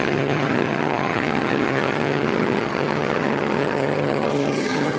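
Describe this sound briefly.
A pack of Supersaloon dirt-track race cars' V8 engines running together, loud and continuous. Their pitch rises and falls in long swells as the cars accelerate down the straights and back off for the turns.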